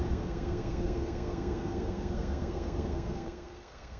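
A steady hum with a few held tones, fading out shortly before the end.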